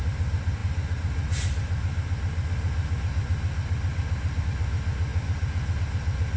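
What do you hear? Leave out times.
Diesel locomotive engine running with a steady, pulsing low rumble.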